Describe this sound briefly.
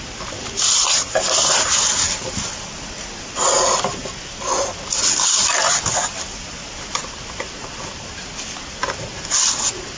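A pen drawn along a ruler on paper, with the ruler and sheet shifting and rustling.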